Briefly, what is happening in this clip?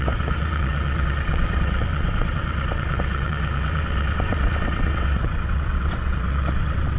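Small fishing boat's engine running steadily with a constant drone.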